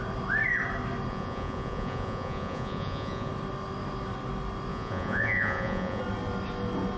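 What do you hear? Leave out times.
A bird chirping.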